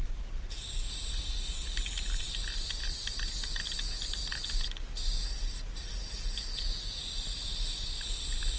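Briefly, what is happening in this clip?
Aerosol spray paint can hissing against a steel rail tank car in long bursts, cut by short pauses where the nozzle is released, over a steady low rumble.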